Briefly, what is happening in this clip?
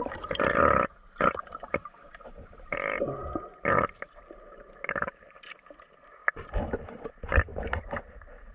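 Muffled sound through a camera's underwater housing as it goes under the water.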